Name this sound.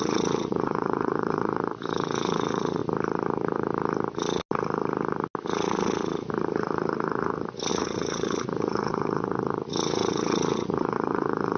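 cat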